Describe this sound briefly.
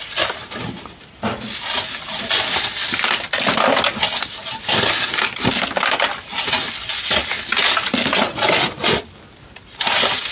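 Shovels scraping and scooping into gravelly sand, with stones clinking and rattling, in irregular strokes broken by a few short pauses.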